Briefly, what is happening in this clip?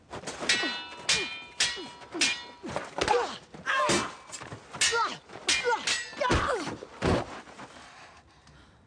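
Steel swords clashing in a fast sparring exchange.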